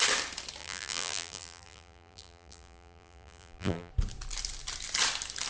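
Foil trading-card pack wrappers crinkling and tearing as card packs are opened by hand, in several short bursts, with a brief low thump about four seconds in.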